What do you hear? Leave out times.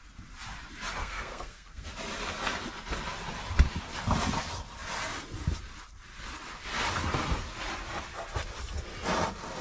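Hands, clothing and gear scraping and rubbing against limestone boulders while climbing down through a tight boulder choke, with scattered knocks.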